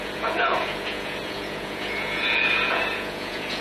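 A television in the room playing soap opera dialogue: a few faint, indistinct words between pauses.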